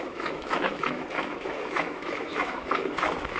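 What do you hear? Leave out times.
A cow being milked by hand: quick rhythmic squirts of milk hitting a plastic bucket of frothy milk.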